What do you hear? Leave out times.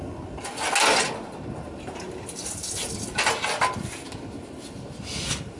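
Short handling sounds as priming fuel is poured from a bottle into the supercharger's injector hat of a dragster engine that is not running: three brief sharp bursts.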